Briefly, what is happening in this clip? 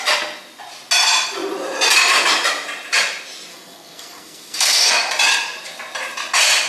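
Crockery and cutlery clinking and scraping in a string of short bursts as a china bowl is handled and food is served onto a plate.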